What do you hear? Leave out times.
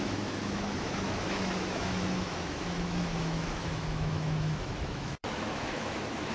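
Motorboat engines running at speed over the hiss of wake spray, surf and wind on the microphone. The engine hum drops in pitch in steps as the first boat passes.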